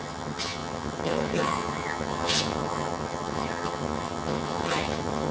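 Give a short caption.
Sharp pops of a tennis racket striking the ball, with the ball bouncing on a hard court.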